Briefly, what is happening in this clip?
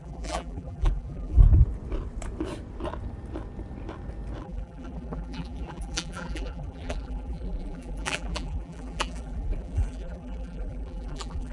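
Close-miked eating of raw shrimp salad and fresh vegetables by hand: irregular crisp bites and crunching between spells of chewing.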